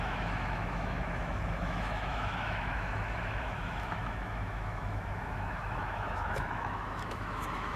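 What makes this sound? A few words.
vehicle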